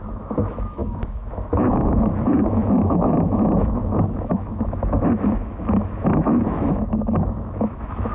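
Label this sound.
wind and water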